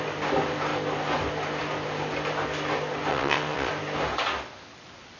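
Candy front-loading washing machine tumbling a wet load: the drum motor hums steadily under irregular swishing and knocking from the clothes and water. The motor cuts out about four and a half seconds in as the drum comes to rest.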